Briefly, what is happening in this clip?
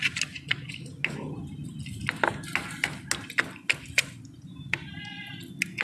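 Scattered faint clicks and taps as a hand presses a mixture down into a small cup.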